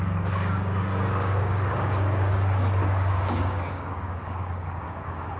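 Low droning motor hum that swells to its loudest about two and a half seconds in and then eases, with a couple of light knocks.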